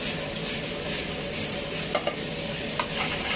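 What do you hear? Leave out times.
A steel ladle stirring and tossing sauced fried cauliflower in a metal wok, with the sauce sizzling and sharp clinks and scrapes of the ladle against the pan, over a steady hum.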